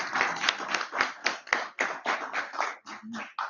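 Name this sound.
applause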